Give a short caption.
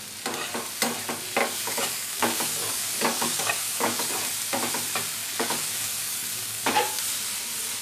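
Diced onion and bell peppers sizzling as they sauté in oil in a frying pan.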